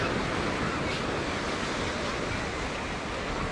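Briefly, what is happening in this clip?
Ocean surf washing onto a sandy beach, a steady rushing noise, with wind rumbling on the microphone.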